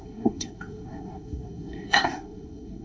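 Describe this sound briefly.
Spatula stirring batter in a glass mixing bowl.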